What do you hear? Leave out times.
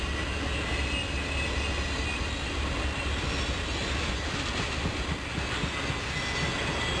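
Norfolk Southern diesel locomotives hauling a train of passenger cars past at track speed: a steady low engine rumble.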